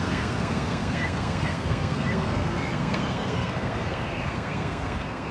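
Steady outdoor wind and water noise with scattered short bird calls, more of them from about two and a half seconds in.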